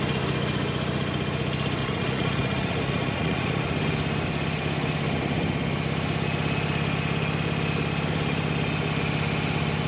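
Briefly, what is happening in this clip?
Motorcycle engine running steadily.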